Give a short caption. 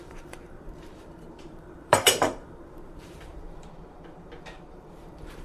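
Kitchen clatter of cookware and utensils: scattered clinks and knocks.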